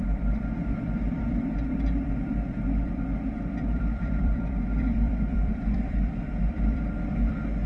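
Steady rush of wind buffeting the microphone of a camera mounted on a hang glider in flight, with a faint steady whistle over it.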